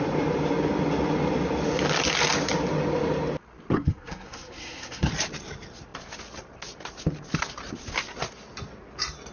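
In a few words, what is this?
tableware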